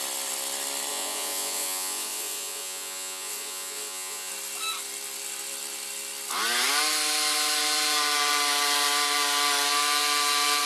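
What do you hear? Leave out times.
Bandsaw mill running as its band blade cuts through a hardwood burl log: a steady engine note over the hiss of the blade.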